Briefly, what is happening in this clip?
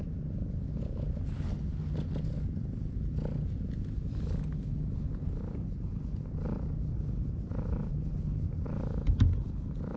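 Cat purring while being stroked.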